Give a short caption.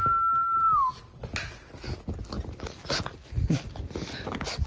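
French bulldog puppies scuffling in play on a fabric couch, with scratching, short clicks and a few soft thumps.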